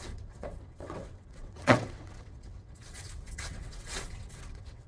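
A foil trading-card pack, a 2023 Panini Phoenix Football hobby pack, is pulled from its box and torn open by hand. The wrapper crinkles and rips in a series of short rustles, with one sharp, loud crackle about two seconds in.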